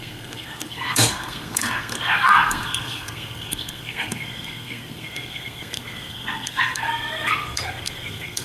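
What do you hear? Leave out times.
Lock pick clicking and scraping against the pins of a six-pin Asec oval cylinder lock.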